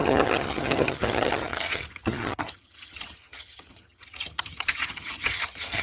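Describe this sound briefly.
Crisp crunching and crackling of a brittle material being crushed close to the microphone, in a dense run of crackles.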